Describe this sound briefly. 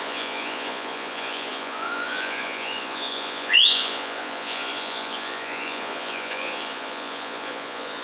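Small birds chirping throughout.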